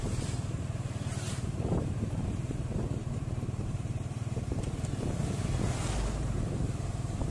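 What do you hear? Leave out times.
Steady engine drone with road and wind noise, heard while riding along behind a loaded sand truck.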